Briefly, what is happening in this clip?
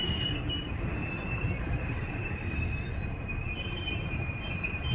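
Amtrak Superliner bilevel passenger cars rolling slowly past, a steady low rumble of wheels on rail, with thin high-pitched wheel squeal that comes and goes.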